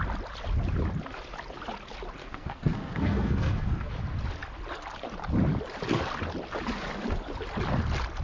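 Sea kayak paddle blades dipping and splashing in the water stroke after stroke, with wind buffeting the microphone in low rumbling gusts.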